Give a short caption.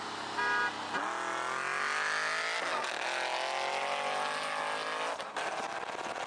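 Car engine under acceleration, broken by two short car-horn honks, after which it pulls hard at full throttle, its pitch climbing steeply and dropping back at two gear shifts.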